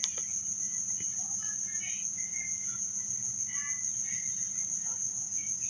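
Steady background noise: a continuous high-pitched whine over a low hum, with a single faint click just after the start.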